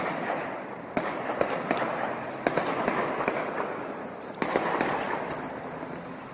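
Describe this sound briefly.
Gunfire in a shootout: a string of sharp shots at irregular intervals.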